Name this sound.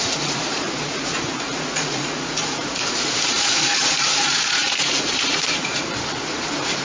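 thread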